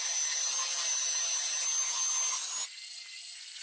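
Band saw blade cutting through a damascus steel blank: a steady rasping noise with a thin high whine over it. The noise drops sharply to a much quieter hiss about two and a half seconds in.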